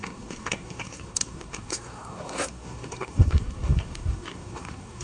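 Close-miked chewing of a soft, juicy minced-meat patty with mashed potato: scattered wet mouth clicks, and a few low thumps about three and a half seconds in.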